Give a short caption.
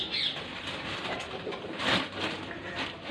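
Soft linen trousers being shaken out and handled: irregular cloth rustling with a few sharp flaps of the fabric.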